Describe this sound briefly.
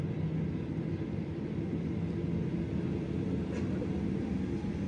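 Boeing 737-800's CFM56-7B jet engines heard from inside the cabin: a steady rumble at taxi power.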